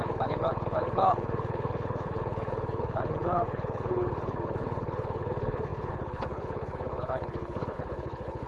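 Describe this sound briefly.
A small motor scooter's engine runs steadily while riding over a rough grass and dirt track. A few brief higher-pitched chirps sound over it.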